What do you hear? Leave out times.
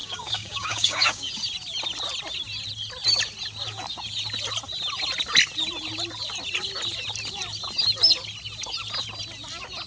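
A flock of chickens, many of them half-grown young birds, clucking and calling over and over while they peck at food.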